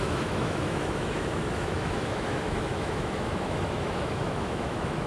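Steady wind rumble on the microphone mixed with surf washing against breakwall rocks, an even noise heaviest at the low end.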